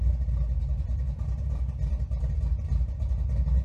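A car engine running steadily, its sound sitting mostly low in pitch.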